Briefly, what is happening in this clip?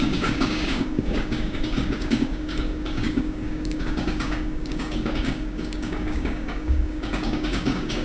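Typing on a computer keyboard.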